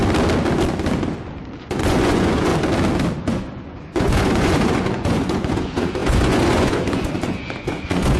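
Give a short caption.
Aerial fireworks shells bursting in a rapid, almost unbroken barrage of very loud bangs during the display's finale.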